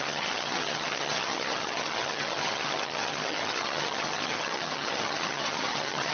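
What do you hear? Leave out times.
Shallow rocky stream rushing over stones and small cascades, a steady, unbroken rush of water.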